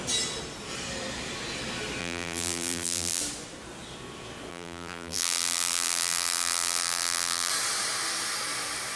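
Compressed air hissing through a pneumatic bellows jack, with a couple of short hisses in the first half, then a louder, steady hiss that starts suddenly about halfway through as the air bags fill.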